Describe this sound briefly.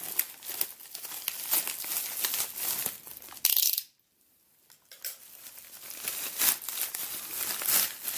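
Plastic mailing bag and bubble-wrap packaging crinkling and tearing as a parcel is opened by hand, in irregular rustling stretches broken by two brief pauses.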